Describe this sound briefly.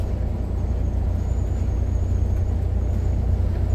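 Steady low road and engine rumble heard from inside a vehicle's cab while cruising at highway speed.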